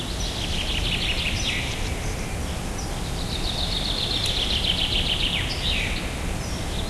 Dusk nature sounds Ambisonic Aformat
Ambisonic test recording made with a Sennheiser Ambeo mic into a Sound Devices MixPre 6 II. Mic position was 'endfire'. Not too much action but it gives a good idea of how a quiet ambience sounds in ambisonic. You will need the Sennheiser Ambeo plugin in order to convert this recording into B-format.